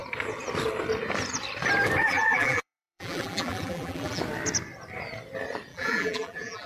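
A rooster crowing about one and a half seconds in, its call cut off abruptly, with small birds chirping.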